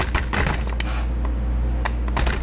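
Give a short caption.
Light metallic clicks and clinks of drum-brake hardware and hand tools as the brake-shoe hold-down springs and pins are worked off, over a steady low hum.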